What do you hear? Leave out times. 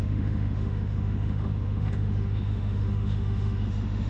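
Full-size Chevrolet Suburban's engine running steadily while hitched to a loaded flatbed trailer.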